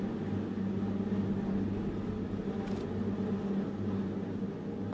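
A steady low hum with two faint clicks, about three seconds in and again near five seconds.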